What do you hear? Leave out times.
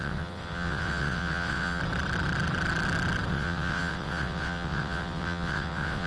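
WLtoys V303 Seeker quadcopter's motors and propellers buzzing steadily, heard from its onboard camera.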